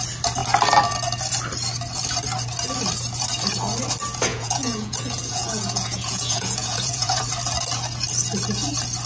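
Egg being beaten in a mixing bowl with a hand utensil: irregular light clicks and scrapes of the utensil against the bowl, over a steady low hum.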